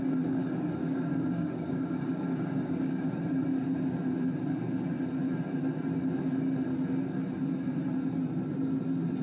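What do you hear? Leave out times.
Gas burner firing a small homemade foundry furnace built from an old gas cylinder, with flames venting from its top: a steady, even roar of burning gas.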